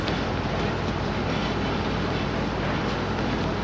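Steady city street noise, a low traffic hum, with a few faint light clicks just after the start.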